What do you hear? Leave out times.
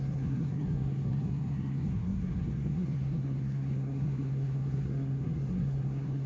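A rat rod's engine and exhaust drone steadily at a constant highway cruise, heard from inside the cab. The pitch holds even throughout, with no revving or gear changes.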